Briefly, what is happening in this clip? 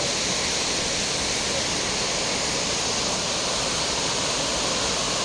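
Waterfall cascading down a rock face into a pool: a steady, unbroken rush of falling water.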